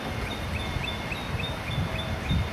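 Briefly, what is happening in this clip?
A bird calling over steady outdoor noise.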